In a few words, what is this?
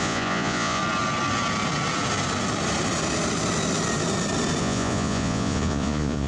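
jet airliner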